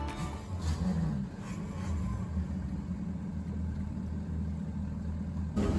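Quad Mercury Racing 450R supercharged V8 outboards. They rumble low with a brief rev about half a second in, then about five and a half seconds in give way to a louder, steady drone of the engines running at speed.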